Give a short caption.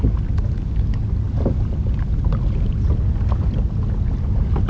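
Wind rumbling on the microphone over choppy river water around kayaks, with a few scattered short splashes and knocks as a swimmer is helped back to the boats.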